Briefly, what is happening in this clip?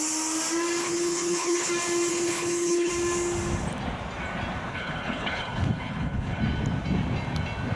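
Western Maryland Scenic Railroad 1309, a 2-6-6-2 articulated steam locomotive, blowing steam from its open cylinder cocks in a loud steady hiss while its steam whistle sounds.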